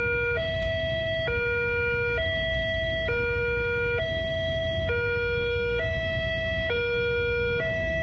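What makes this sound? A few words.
level crossing alarm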